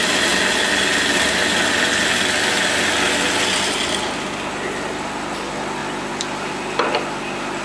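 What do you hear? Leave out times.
Horizontal metal-cutting bandsaw cutting through a wooden handle block clamped in its vise.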